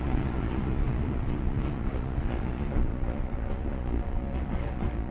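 A freight train's container wagons rolling past at speed behind an EF210 electric locomotive, a steady rumble of wheels on rail with clacks as the wheels cross rail joints.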